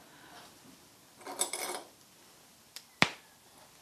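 Fabric pieces rustling briefly as they are handled and lined up, then a single sharp click a little after three seconds in.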